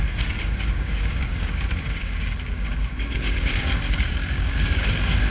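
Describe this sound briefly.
Motorcycle engine running under way, its pitch rising and falling several times as the throttle is opened and eased, under a heavy low rush of wind noise on the camera microphone.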